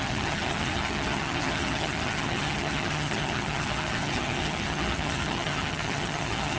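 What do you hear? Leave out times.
Steady, even outdoor background noise with no distinct calls or other events.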